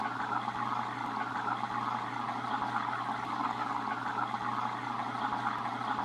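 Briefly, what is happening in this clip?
Steady trickling and bubbling of water from a running aquarium filter, with a steady low hum underneath.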